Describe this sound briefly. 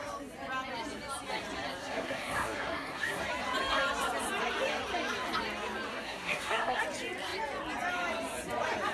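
Indistinct chatter of many women talking at once, a steady babble of overlapping conversations in a large room.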